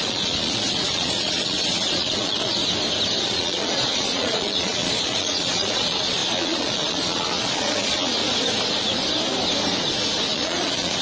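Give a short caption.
A crowd of day-old layer chicks peeping continuously: a dense chorus of short, high chirps, with a steady low machine hum underneath.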